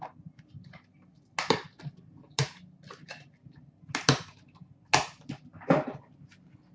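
A hockey card box opened by hand: its lid is lifted off and the packaging inside is handled. Light clicks and taps, with about five louder scrapes and rustles spread through.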